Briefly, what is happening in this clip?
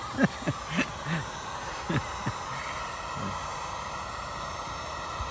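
Wagner heat gun blowing steadily on a fork reflector to soften its adhesive.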